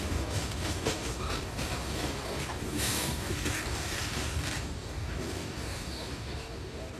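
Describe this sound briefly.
Freight cars of a Conrail train rolling past on the rails, the wheels clattering over rail joints.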